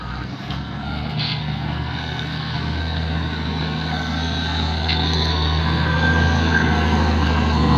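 Wheel loader's diesel engine running under load, a steady low hum that grows gradually louder as the machine drives closer.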